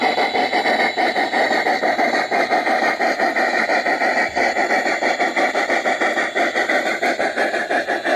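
G-scale model freight train rolling past on garden track, with a steady rapid clatter of its wheels on the rails.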